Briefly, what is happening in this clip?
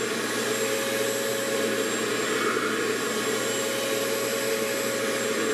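RevAir reverse-air hair dryer running steadily, its wand sucking in a section of wet hair and drying it. A loud, even rush of air with a steady whine through it.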